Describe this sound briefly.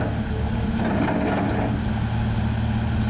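Hyundai R340L hydraulic excavator's diesel engine running steadily while the boom and bucket are worked up and down. A few sharp knocks sound over it.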